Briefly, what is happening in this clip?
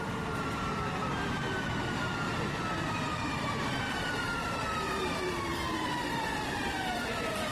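Skåne X61 (Alstom Coradia Nordic) electric multiple unit braking into the platform: the whine of its traction motors falls steadily in pitch, several tones sliding down together as it slows.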